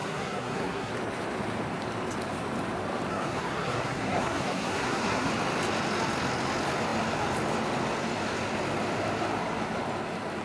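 City street ambience: a steady wash of road traffic noise.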